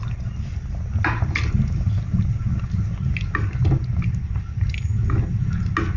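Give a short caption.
Wooden spoon stirring cornflour-thickened chicken soup in a steel pot: wet sloshing with irregular knocks of the spoon against the pot, over a steady low hum.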